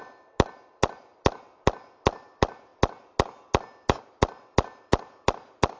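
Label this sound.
pistol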